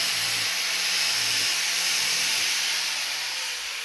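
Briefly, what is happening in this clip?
Angle grinder running with its disc grinding the cutters of a 3/4-pitch harvester saw chain.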